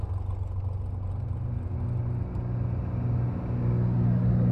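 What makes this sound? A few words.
airplane engine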